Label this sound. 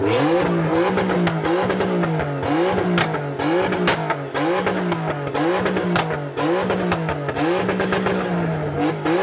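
truck engine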